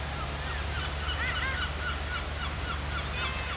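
Several birds calling in short, quick, arched chirps that overlap one another, over a steady low rumble.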